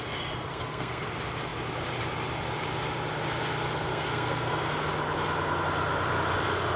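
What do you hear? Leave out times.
DF200 diesel-electric locomotive hauling a long container freight train round a curve: the locomotive's diesel engine drones steadily as the wagons roll past.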